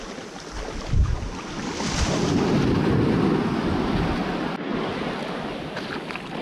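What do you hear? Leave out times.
Small sea waves breaking and washing up the shore.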